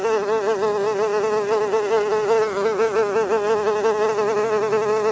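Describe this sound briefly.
Housefly buzzing in flight: a steady, wavering drone.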